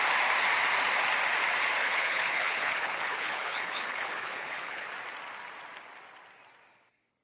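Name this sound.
applause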